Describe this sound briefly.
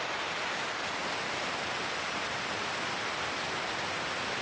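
Compressed air hissing steadily out of a 15 HP electric air compressor as the tank is bled down.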